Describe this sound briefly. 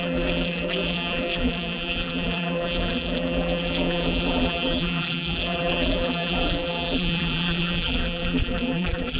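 Motorbike engine running as the bike is ridden over a dirt track, its pitch rising and falling with the throttle.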